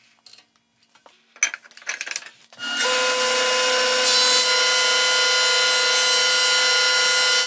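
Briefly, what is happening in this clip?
Woodshop machines in separate bursts with quiet gaps between.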